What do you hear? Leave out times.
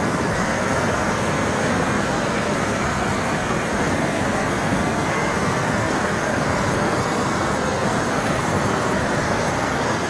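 Waterfall rushing down sloping rock ledges.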